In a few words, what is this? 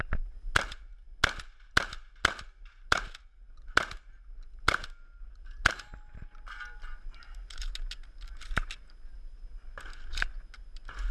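shotgun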